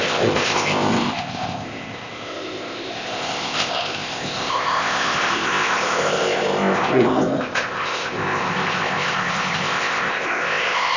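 Mitsubishi Lancer Evo IX rally car's turbocharged four-cylinder engine revving hard as the car accelerates past on several passes. The engine note climbs and drops with the gear changes.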